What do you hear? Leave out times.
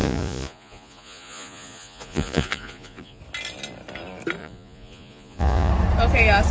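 Top-loading washing machine filling with water: a steady rush of water into the drum with a low steady hum.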